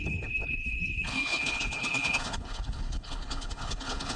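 Sea Ray speedboat's engine cranking and starting, with the dashboard warning buzzer sounding one steady high tone that stops about two and a half seconds in. The engine then runs on.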